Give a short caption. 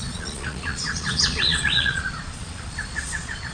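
Several wild birds singing together: a trill of quick falling notes repeats several times, with higher chirps and whistles over it and a faint steady high tone beneath.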